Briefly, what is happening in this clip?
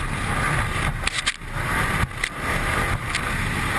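1981 Cigarette 27 Squadron powerboat running at speed on its 540 V8 through a Konrad sterndrive. The steady engine noise is mixed with the rush of hull spray and wind on the microphone.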